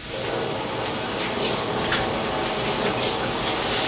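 Kitchen tap running into the sink, a steady splashing of water while hands are washed under it.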